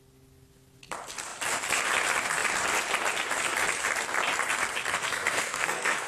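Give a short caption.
The last low notes of a classical guitar ring on and fade.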